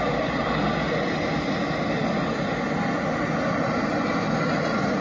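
Steady city street noise at night, mostly traffic: a constant, even wash of vehicle sound with no single event standing out.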